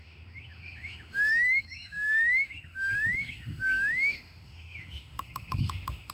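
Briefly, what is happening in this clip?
Songbirds singing.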